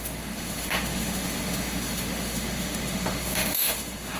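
Small metal jewelry pieces clinking and tapping against each other and the wooden table as a tangled clump is pulled apart by hand: a sharp click about half a second in and a short cluster of clinks near the end.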